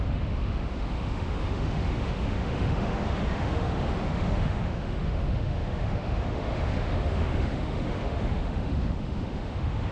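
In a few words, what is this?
ocean surf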